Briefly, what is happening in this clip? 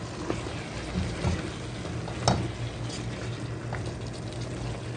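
Mutton curry sizzling as it fries in a pan while it is stirred, with occasional knocks of the utensil against the pan.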